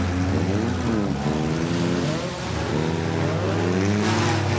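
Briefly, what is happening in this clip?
Several demolition derby cars' engines revving at once, their pitches rising and falling as the drivers throttle up and back off.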